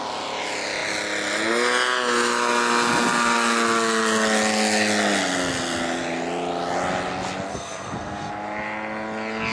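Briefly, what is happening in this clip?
Engine and propeller of a radio-controlled Extreme Flight Extra aerobatic model plane, the note rising and falling in pitch and loudness as the throttle changes through the manoeuvres.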